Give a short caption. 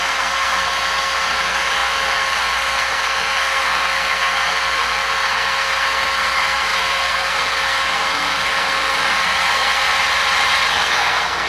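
Sky-Watcher AZ-GTi alt-azimuth mount's motors slewing at full speed on an automatic GoTo during star alignment: a steady whine with several held tones.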